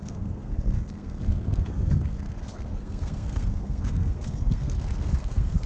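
Wind buffeting the camera's microphone in uneven gusts, over water lapping at the rocks.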